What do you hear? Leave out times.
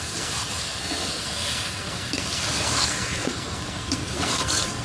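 Spatula stirring and scraping eggs and potatoes in spice paste around a metal kadai, over a steady frying sizzle, with scattered clinks of the spatula against the pan.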